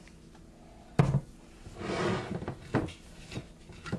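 Kitchen things being handled and set down on a countertop: a sharp knock about a second in, a brief rustle, then another knock about three seconds in.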